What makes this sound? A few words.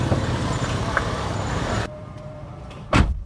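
car door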